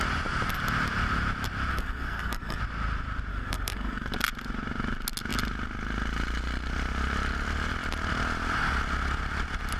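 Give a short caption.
Yamaha XT660X single-cylinder engine running steadily through Leo Vince aftermarket exhausts while riding, heard through wind noise on the microphone.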